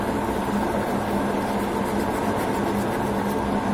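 Steady background hum with a hiss, like a small appliance or fan running, holding an even level throughout.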